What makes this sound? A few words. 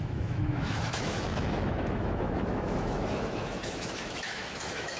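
booms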